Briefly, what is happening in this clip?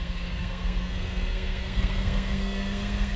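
2013 Yamaha FZ8's inline-four engine running through an SC Project oval carbon exhaust while riding, under wind rush.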